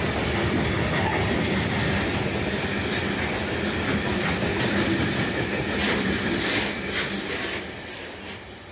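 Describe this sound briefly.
GB Railfreight Class 69 diesel-electric locomotive hauling a train of engineering wagons past.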